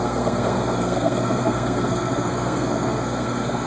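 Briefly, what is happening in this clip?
An aquarium's filter pump running steadily, with water flowing: an even rushing noise with a faint hum.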